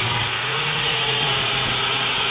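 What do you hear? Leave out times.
Angle grinder fitted with a sanding disc, running steadily as it sands cured epoxy and fiberglass seams. Its motor tone shifts up and down a few times as the pressure on the work changes, over a constant gritty hiss.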